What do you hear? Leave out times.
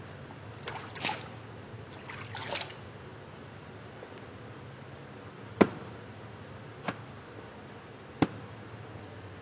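Sparse improvised sound accompaniment.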